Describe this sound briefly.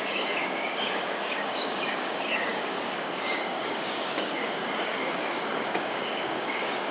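Outdoor ambience of insects holding a steady high drone, several tones at once, over a broad even hiss.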